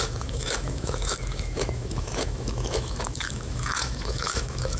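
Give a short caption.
Close-miked crunching and chewing of raw vegetables, green herb sprigs and a small purple eggplant, dipped in spicy papaya salad.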